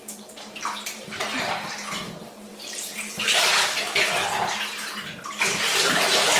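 Water splashing and sloshing in a bathtub as a Pomeranian is wetted down by hand, louder from about halfway through.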